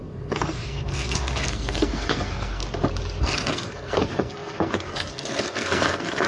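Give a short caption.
Hands handling a plastic model kit: the cardboard box, paper instruction sheet and plastic-bagged parts rustling, with many small taps and clicks.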